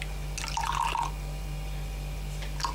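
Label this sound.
teapot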